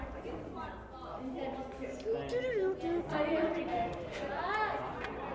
UMC Glennmiller Ballroom - VSA Tet Show Rehearsal
CO, USA, 2 February, 14:35